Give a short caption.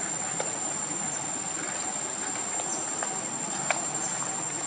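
Insects chirring outdoors: one steady, high-pitched tone held throughout, with a few faint ticks and rustles.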